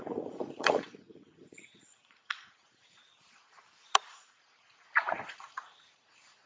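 Footsteps swishing through tall grass, then two sharp clicks and a splashing step into shallow muddy water about five seconds in.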